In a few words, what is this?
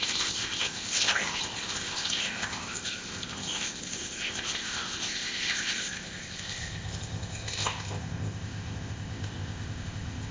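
water tap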